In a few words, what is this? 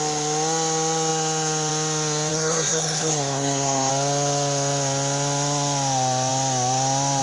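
chainsaw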